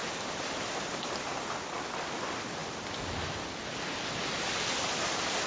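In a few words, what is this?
wind and sea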